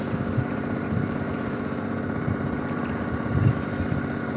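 An engine running steadily with an even drone, and a brief low thump about three seconds in.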